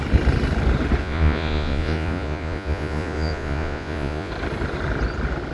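Watco Australia diesel locomotive's engine rumbling at a distance as it moves slowly away along the track, the sound fading gradually.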